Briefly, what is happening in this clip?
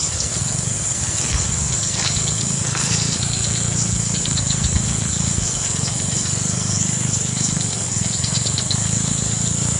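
Steady high-pitched insect drone, with short chirping trills repeated over it and a low rumble underneath.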